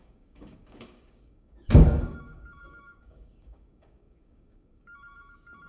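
A loud thump about two seconds in, then a telephone ringing twice, each ring a pair of short trilling bursts.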